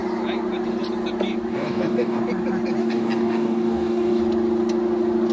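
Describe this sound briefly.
Hand socket wrench on an extension working the steering-column bracket bolts.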